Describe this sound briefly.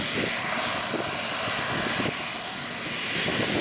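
Piston engine and propeller of a single-engine light aircraft at full power on its takeoff run.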